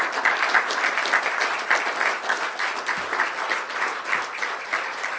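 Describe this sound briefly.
Audience applauding.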